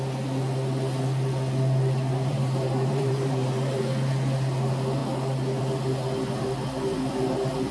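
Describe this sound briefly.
Exmark Turf Tracer 48-inch walk-behind mower's engine running at a steady pitch under load, blades engaged while cutting grass.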